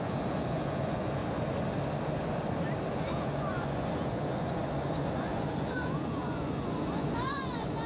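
Loud, steady roar of jet engines and rushing air heard inside an airliner cabin. A few faint wavering high tones rise and fall near the end.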